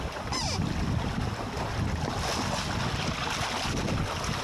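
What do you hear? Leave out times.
Wind buffeting the microphone and water rushing and splashing along the hull of a Hobie Island sailing trimaran under way, with a few sharper splashes of spray.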